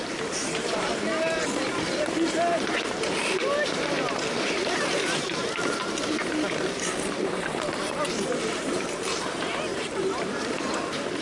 Erlangen, Deutschland, Neuweiher, Skating - skating
Skating and Icehokey
- olympus ls-5
Deutschland, European Union, 5 February 2012